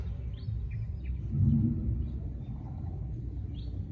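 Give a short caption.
Small birds chirping now and then in short, high notes over a steady low rumble of outdoor background noise.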